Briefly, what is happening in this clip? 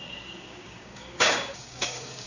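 Kitchen cooking sounds.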